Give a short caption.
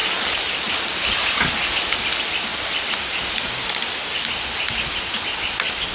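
Outdoor ambience.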